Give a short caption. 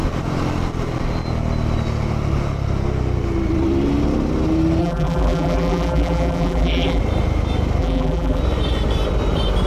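Motorcycle engine heard from the rider's own bike, revving up and easing off again and again as it pulls away and shifts gears in slow city traffic, over a constant low rumble.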